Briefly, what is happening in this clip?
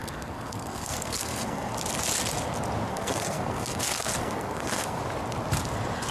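Footsteps on a forest floor of dry leaves, twigs and downed wood.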